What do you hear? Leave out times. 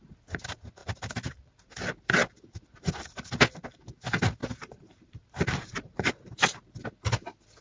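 Kitchen knife slicing through a raw eggplant lengthwise on a plastic cutting board.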